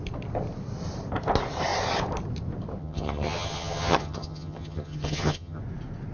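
A hand cutter slicing across a laminating film's release liner: two long scraping swishes, with a few light knocks of handling, the last near the end.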